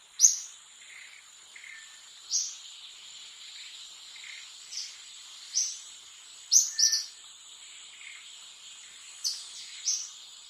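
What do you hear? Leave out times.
A steady high-pitched insect drone.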